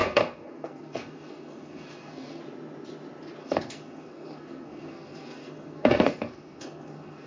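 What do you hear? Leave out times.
Scoop and spatula scraping and knocking against a mixing bowl while portioning thick brownie batter.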